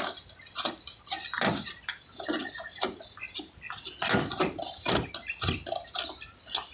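Sharp clicks and light knocks of small metal parts being handled as the assembly jig is worked loose on a small tensegrity table. The two loudest knocks come about one and a half seconds in and just after four seconds, with softer taps between.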